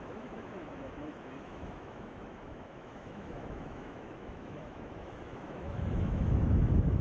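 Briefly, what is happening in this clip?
Steady outdoor noise of wind and surf.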